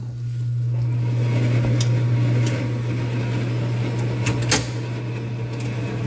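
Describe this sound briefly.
Kitchen range hood exhaust fan switched on with a click.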